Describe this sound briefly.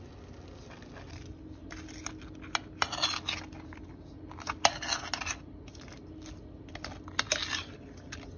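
Fried chicken pieces being put and turned in sauce in a metal pan, with a utensil clinking and scraping against the pan.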